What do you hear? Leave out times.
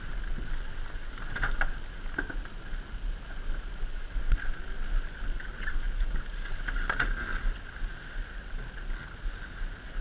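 Water rushing and splashing along the hull of an RS100 sailing dinghy under way.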